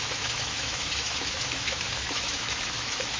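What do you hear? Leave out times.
Steady rain falling, with a dense hiss and scattered small drop ticks over a low steady rumble.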